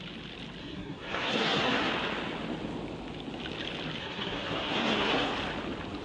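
Sea waves surging and washing, the rush of water swelling up twice, about one and a half seconds in and again a few seconds later.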